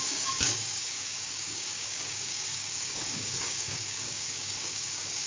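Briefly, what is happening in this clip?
Black chickpeas frying in oil in a steel kadai.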